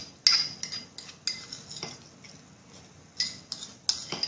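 Metal eating utensil clinking and scraping against a dish while eating, a quick run of ringing clinks, a pause of just over a second in the middle, then more clinks near the end.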